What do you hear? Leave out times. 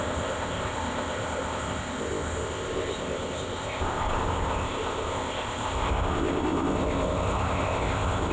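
Leyland Olympian double-decker bus's diesel engine and driveline heard from the upper deck.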